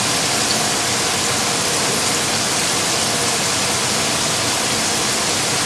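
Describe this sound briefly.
A steady, even hiss with no other sound standing out.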